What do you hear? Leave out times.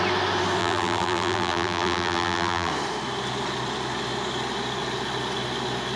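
Truck-mounted borewell drilling rig running loud and steady.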